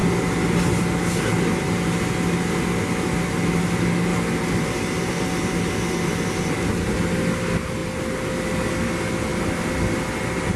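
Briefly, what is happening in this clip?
Ford F450 bucket truck running steadily, with a faint steady high tone over the engine noise.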